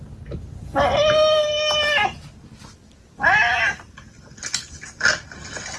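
A domestic cat meowing: one long, drawn-out meow held at a steady pitch for over a second, then a shorter meow that rises and falls about three and a half seconds in. Brief soft rustling follows near the end.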